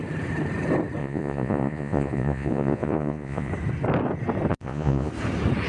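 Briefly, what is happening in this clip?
Wind rushing over the microphone on a moving motorcycle, with road and engine noise underneath.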